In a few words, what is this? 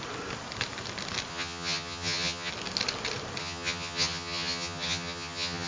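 screwdriver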